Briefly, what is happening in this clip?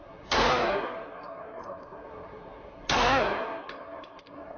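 Glock G19 9mm pistol firing Blazer Brass rounds.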